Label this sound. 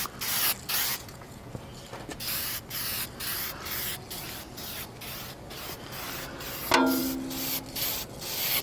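spray can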